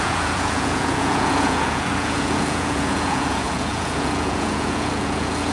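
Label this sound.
chainsaw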